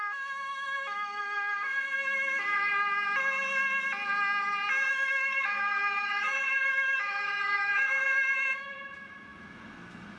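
Two-tone German Martinshorn siren on a Red Cross command vehicle (VW Transporter) driving off on an emergency run, switching between a high and a low tone about every three quarters of a second. The siren cuts off about eight and a half seconds in, leaving vehicle and traffic noise.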